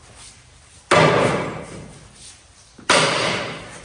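Two heavy blows from a large rubber mallet swung two-handed against a wooden lever plank, about two seconds apart. The blows are driving a part out of a Chieftain tank gearbox. Each blow rings on and dies away over about a second.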